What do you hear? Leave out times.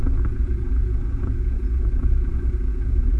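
Vehicle driving along a dirt track: a steady low rumble of engine and tyres.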